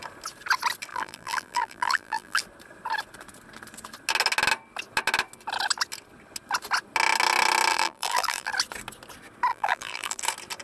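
A spanner ticking and clinking against metal as the nut on a front shock absorber mount is done up, with two louder runs of rapid clicking about four and seven seconds in.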